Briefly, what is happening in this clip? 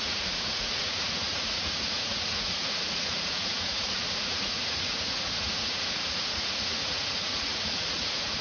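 Waterfall: a steady, even rush of falling water that does not change.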